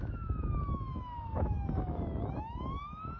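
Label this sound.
siren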